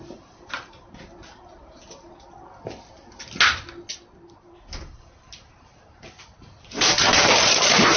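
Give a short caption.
Plastic soda bottles struck and bursting, liquid spraying out in two loud splashing bursts.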